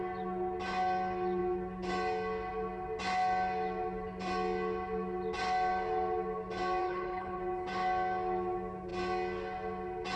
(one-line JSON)
{"title": "Venice, Italy - campane-glocken-bells", "date": "2012-04-04 11:58:00", "description": "mittagsglocken am dorsoduro/ campane di mezziogiorna a dorsoduro / bells at noon", "latitude": "45.43", "longitude": "12.32", "altitude": "5", "timezone": "Europe/Rome"}